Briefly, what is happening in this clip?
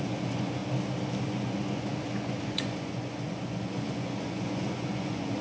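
Steady low hum of a household machine motor.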